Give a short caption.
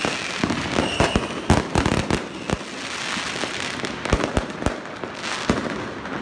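Many fireworks going off at once: sharp bangs of aerial shells bursting at uneven intervals over a continuous crackling din.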